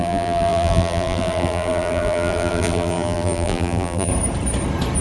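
Long Beach Transit city bus pulling away, its drive running with a low rumble and a steady whine that slowly drops in pitch and stops about three and a half seconds in.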